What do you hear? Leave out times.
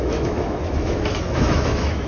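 A rapid-transit train running on the track, heard from inside the passenger car.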